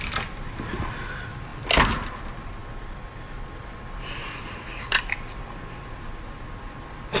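Sharp knocks and bumps from a camera being carried by hand: the loudest knock comes about one and a half seconds in, with two smaller ones later, over a low rumble.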